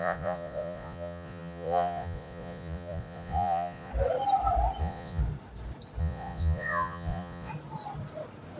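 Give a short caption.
A flock of common swifts screaming in flight.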